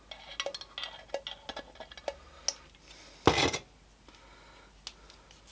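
Pump oil can's lever clicking repeatedly as oil is squirted onto the sides of a lathe chuck body, then a loud knock about three and a half seconds in as the oil can is set down on the workbench.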